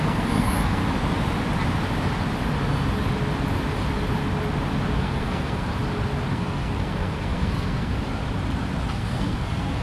St Jame's Park, London. - St James's Park Opposite Rear of Downing St
Adjacent to the lake in St Jame's Park. There is a lovely bird squeak at 01:55 that sounds like a child's toy. Recorded on a Zoom H2n.